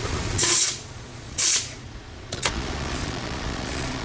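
Two short blasts of compressed air from a handheld air blow gun, about a second apart, blowing off the motorcycle shock part, followed by a small click, over a steady low hum.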